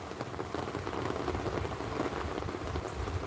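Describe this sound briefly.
Steady rain falling, swelling and easing in waves.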